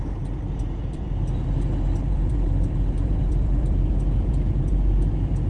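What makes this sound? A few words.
truck engine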